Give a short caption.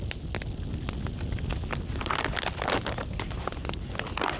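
Campfire crackling with scattered sharp pops.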